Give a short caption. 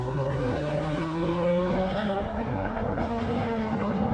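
Yamaha XJ6's 600 cc inline-four running on a straight pipe with no muffler.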